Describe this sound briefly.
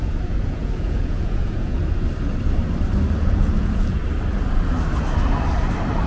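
Steady low rumble of road traffic from cars and buses on a multi-lane city road.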